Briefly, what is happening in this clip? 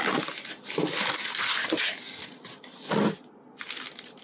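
Plastic packaging crinkling and tearing in several long bursts with short pauses, as a tablet flip case is pulled out of its plastic bag.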